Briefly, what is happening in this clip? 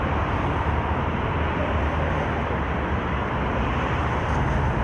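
Steady outdoor background noise of an open football ground, an even rushing haze, with a few faint distant calls.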